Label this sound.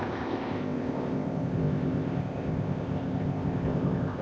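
motorcycle engine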